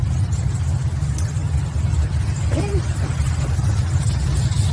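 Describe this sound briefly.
Steady low outdoor rumble.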